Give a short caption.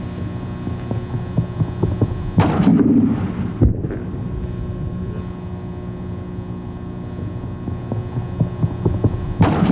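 Handspring vault over a leather vaulting horse: light running footsteps on the runway.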